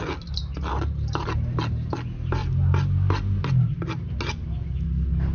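Knife blade scraping chopped onion, garlic and scotch bonnet pepper off a wooden cutting board into a stainless steel bowl, in quick repeated strokes about three a second.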